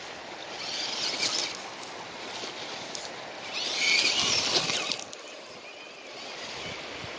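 Steady rushing noise of water and wind on a stony shoreline, swelling twice into a louder hiss.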